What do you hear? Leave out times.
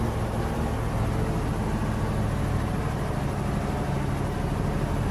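Nissan 6x6 logging truck's V8 diesel engine running as the truck drives, heard from inside the open cab with road and rattle noise.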